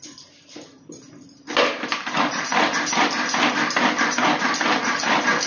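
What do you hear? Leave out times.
Kitchen food chopper chopping onions.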